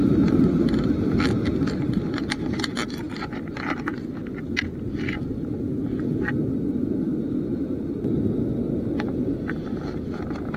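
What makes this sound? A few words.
sea waves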